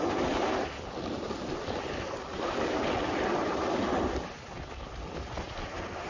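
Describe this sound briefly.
Wind buffeting the microphone over the hiss and scrape of edges sliding and carving on semi-firm groomed snow.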